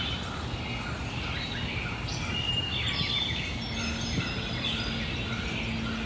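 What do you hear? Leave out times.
Small birds chirping again and again in many short calls, over a steady low hum.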